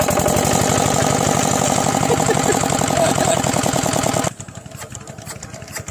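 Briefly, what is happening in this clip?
Kirloskar single-cylinder diesel pump engine being hand-cranked to a start: separate knocks that quicken into a steady fast running beat.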